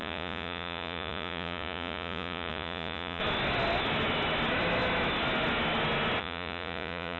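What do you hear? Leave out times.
JJRC H8 quadcopter's motors and propellers running in flight, a loud steady buzz close to the onboard microphone. Its whine wavers up and down in pitch as the motor speeds change.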